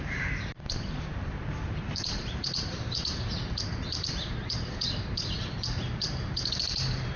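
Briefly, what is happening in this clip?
Chipmunk calls, high and sharp: a longer call.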